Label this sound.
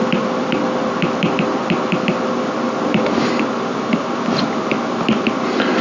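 stylus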